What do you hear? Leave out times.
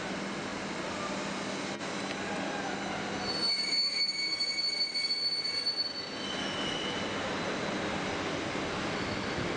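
Type 141A passenger coach getting under way, heard from inside its compartment: a steady rolling rumble.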